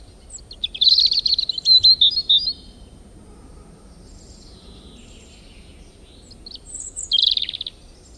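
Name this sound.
bird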